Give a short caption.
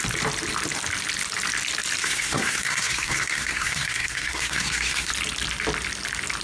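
Breaded chicken nuggets sizzling and crackling in hot oil in a frying pan, with a few knocks of a slotted spoon against the pan as pieces are lifted out.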